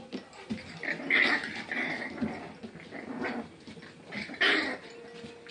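Olde English Bulldogge puppies growling while they play, with short high-pitched barks about one and a half seconds in and again about four and a half seconds in.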